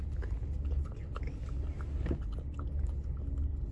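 Italian greyhound puppy lapping whipped cream out of a paper cup, with quick wet licking and smacking clicks, over a low steady rumble in the car cabin.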